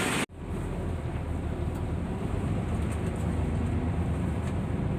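A loud, even hiss for the first half second cuts off suddenly. After that comes the airport transfer bus's engine running, heard from inside the passenger cabin as a steady low rumble.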